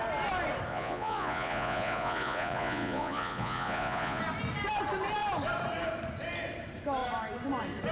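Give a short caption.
A basketball bouncing on a hardwood gym floor during play, with players and spectators calling out in the echoing hall.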